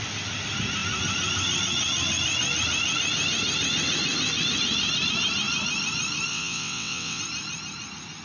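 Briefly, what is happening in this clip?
London Northwestern Railway Class 350 Desiro electric multiple unit running slowly into the platform and braking to a stand, with a rumble of wheels on rail and several high, wavering whines.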